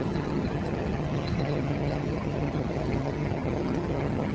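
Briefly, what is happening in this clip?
Steady street traffic noise of a Manhattan avenue: a continuous low rumble of passing vehicles, with a few faint ticks and knocks.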